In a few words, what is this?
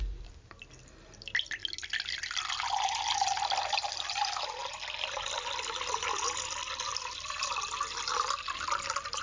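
water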